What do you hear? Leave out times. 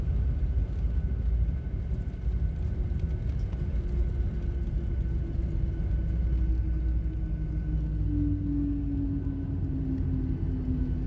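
Boeing 737-800 heard from the cabin during the landing rollout: a loud, steady low rumble from the runway, with the CFM56 engines winding down out of reverse thrust, their hum falling slowly in pitch over a quarter of a minute as the jet slows.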